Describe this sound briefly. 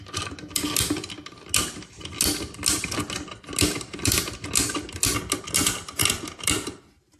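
Water in a toilet tank.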